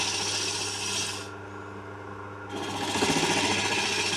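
Hook tool cutting inside a small cup spinning on a wood lathe, hollowing from the centre. The scraping cut stops about one and a half seconds in, leaving only the lathe's steady hum, and starts again about a second later.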